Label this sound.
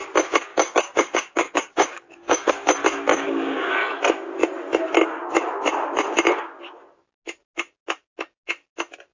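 blacksmith hammer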